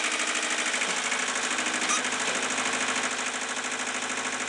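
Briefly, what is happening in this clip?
Ford 1700 compact tractor's diesel engine running under load while the 770 front loader hydraulics raise and tilt the bucket. The engine note steps up and down a few times.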